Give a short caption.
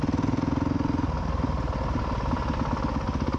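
Dirt bike engine heard from on the bike while riding a rough trail, the revs rising and falling with the throttle.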